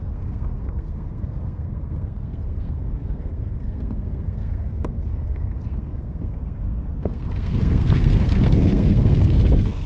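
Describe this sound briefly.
Water and wind noise around a kayak at sea: a steady low rush for most of the time.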